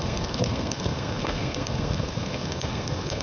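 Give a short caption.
Small campfire of sticks and twigs crackling quietly.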